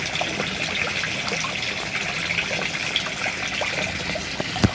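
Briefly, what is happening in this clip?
Pond water trickling steadily, with small pops and splashes from koi and goldfish taking floating pellets at the surface.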